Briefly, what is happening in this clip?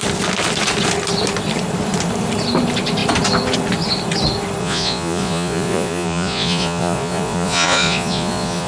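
A dog eating raw meat from a stainless steel bowl.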